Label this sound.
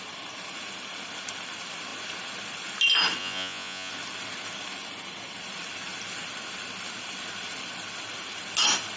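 frying pan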